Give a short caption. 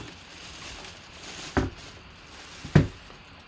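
Dull thumps and soft nylon rustling as a full-size football helmet in a drawstring bag is handled and set on a table.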